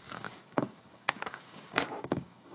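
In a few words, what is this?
magazine pages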